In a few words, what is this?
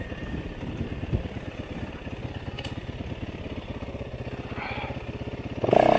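motorcycle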